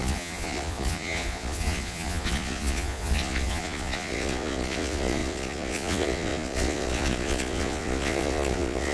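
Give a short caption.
Bicycle rear hub ticking as the rider coasts, over a steady rush of tyre and wind noise on the handlebar-mounted phone.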